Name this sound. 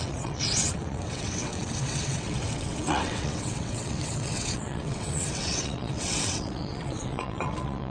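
aerosol spray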